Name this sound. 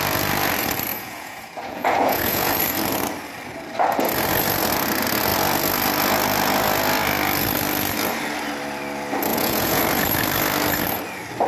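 demolition hammer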